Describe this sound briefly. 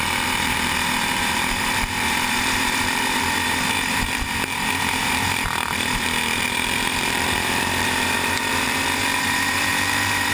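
Racing go-kart engine running hard at racing speed, heard from on board the kart.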